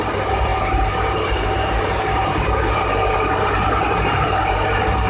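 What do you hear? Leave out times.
Steady mechanical hum with a constant faint whine over a low rumble, like a machine or engine running at idle.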